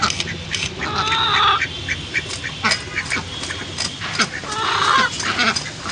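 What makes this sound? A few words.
poultry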